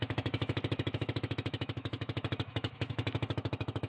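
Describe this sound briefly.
Motorized outrigger boat's engine running steadily at cruising speed, a loud, fast, even putter.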